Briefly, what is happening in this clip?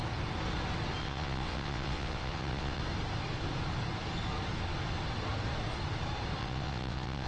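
Steady, deep rumble of busy city road traffic, with no single vehicle standing out.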